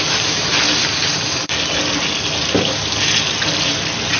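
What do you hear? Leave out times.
Chicken masala gravy sizzling in a pan as it is sautéed and stirred with a spatula.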